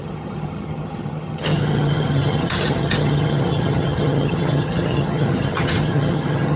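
An electric vacuum pump on a jeweler's vacuum casting machine is switched on about one and a half seconds in with a click and then runs with a steady hum. A few sharp metal clinks from handling steel casting tongs come near the middle and again near the end.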